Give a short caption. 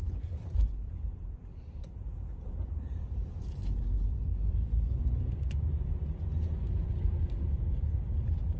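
Car driving, heard from inside the cabin: a steady low rumble of engine and road noise.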